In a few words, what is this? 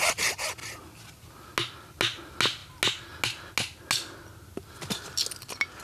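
hand saw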